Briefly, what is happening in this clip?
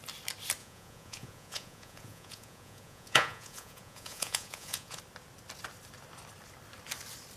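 Foil wrapper of a Pokémon booster pack crinkling in irregular crackles as the cards are slid out of it and handled.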